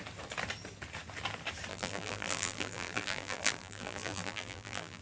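Puppies eating dry kibble from a stainless steel bowl: faint, irregular small crunches and clicks of the kibble and bowl, mixed with paws shuffling and crinkling on a plastic tarp.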